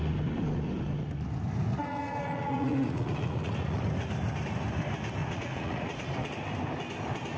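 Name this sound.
train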